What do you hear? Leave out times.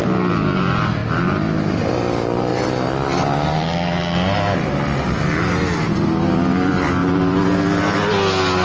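250cc four-stroke racing motorcycle engines revving hard on a dirt track, their pitch repeatedly rising and falling as the bikes accelerate out of turns and shift gears, with more than one engine heard at once.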